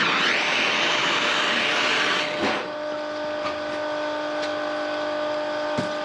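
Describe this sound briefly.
A high-speed electric power tool motor runs loudly, its pitch sagging and recovering a few times as it is loaded.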